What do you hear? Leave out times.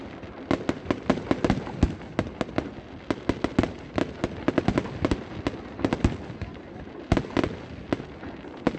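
Fireworks display.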